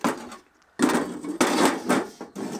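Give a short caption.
Stainless steel pots and pans clanking and clattering as they are unstacked and set down upside down on a table, in about five bursts of knocks with short metallic ringing.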